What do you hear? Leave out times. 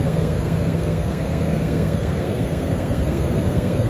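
Steady rushing roar of a boulder-strewn whitewater river rapid. A faint low hum rises out of it and fades a few times.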